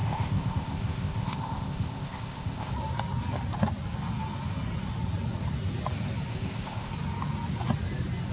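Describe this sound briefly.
Steady, high-pitched drone of forest insects holding one pitch, over a low, steady rumble, with a few light scattered clicks.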